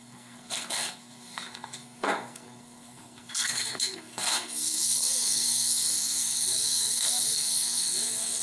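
Aerosol spray-paint can spraying: a few short spurts and a sharp knock, then a long steady hiss from about four and a half seconds in that cuts off abruptly near the end.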